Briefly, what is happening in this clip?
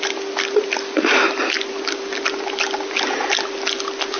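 Shih tzu chewing and gnawing on a small piece of corn: a long run of irregular crunching clicks.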